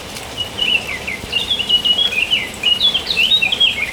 Soundscapes > Nature
Birds in the rain stereo
Hear birds singing in the rain. Recorded in a mountain village in Switzerland
nature, rain